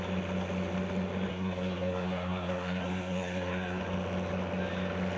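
Antique Oliver farm tractor's engine running steadily at low speed, with an even, pulsing drone.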